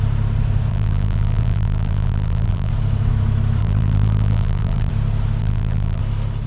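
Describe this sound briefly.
Kubota KX040 mini excavator's diesel engine running steadily.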